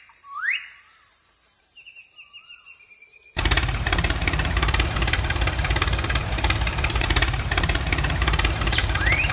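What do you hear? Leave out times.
Small birds chirping and twittering in quick, high calls, coming in repeated bursts with sharp clicks.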